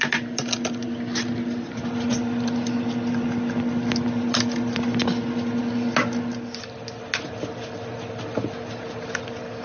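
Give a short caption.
Chopped chicken, vegetables and rice being stirred with a spatula, with soft scraping and squishing and scattered taps of the utensil against the bowl.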